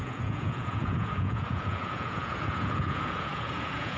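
Steady low rumble of road traffic, a motor vehicle's engine running close by.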